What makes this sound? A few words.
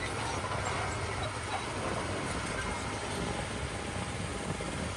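bulldozer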